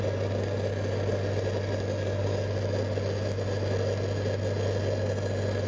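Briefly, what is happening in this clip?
Stick-welding arc burning steadily on steel pipe with an even crackle, over the steady hum of a Lincoln SA-200 engine-driven welding machine running.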